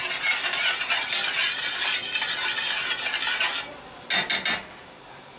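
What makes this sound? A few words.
spoon stirring pan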